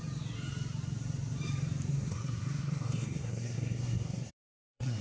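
Steady low drone of a motor vehicle engine running, with a few faint high chirps over it. The sound cuts out for about half a second near the end.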